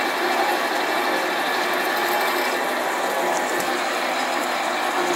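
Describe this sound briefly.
Small metal lathe running steadily at fairly low speed while a boring bar cuts the bore of a workpiece spinning in the chuck: an even machine hum with a steady whine.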